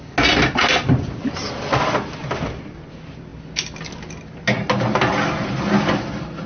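Metal baking tray and oven wire rack clattering as the tray is set into an electric oven: loud knocks about half a second in, a sharp click near the middle, then a scraping rattle around five seconds in as the rack is pushed back.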